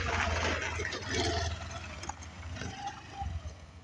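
Motor scooter engine running as the scooter rides past close by and away, loudest in the first couple of seconds and fading toward the end.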